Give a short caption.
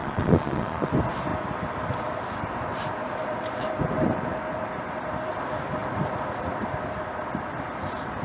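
Metal scraping and light clinking as a condenser fan motor and its wire grill are handled on a stand, over a steady outdoor background noise.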